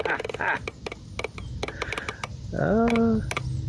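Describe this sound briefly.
A camera tripod head squeaking and creaking as it is panned, in a string of sharp squeaks and clicks.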